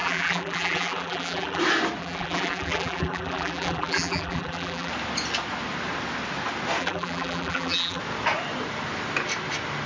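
Screwdriver driving screws into a DVD-ROM drive in a metal computer case: scattered metal clicks and scrapes, over a steady low hum.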